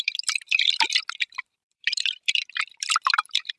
Sound effects > Objects / House appliances
Masonjar Shake 2 Texture
Shaking a 500ml glass mason jar half filled with water, recorded with an AKG C414 XLII microphone.
mason-jar, splash, trickle